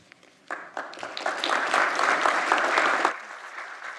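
Lecture-theatre audience applauding. The clapping starts about a second in and drops off sharply past the three-second mark to a thinner patter.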